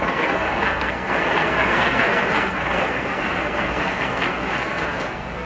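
A steady low machine hum under a noisy rush that swells and eases.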